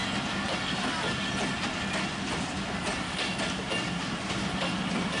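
Broad-gauge passenger coaches rolling past close by: a steady, loud run of wheel-on-rail noise with irregular clicks and clacks as the bogies cross the rail joints.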